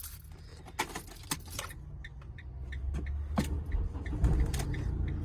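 Keys jangling and clicking at the ignition of a Fiat Ducato van, then the engine starting about halfway through and running with a low rumble.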